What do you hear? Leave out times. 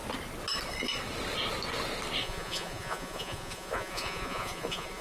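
Close-up chewing of soft, soggy breakfast food, with scattered wet mouth clicks and smacks.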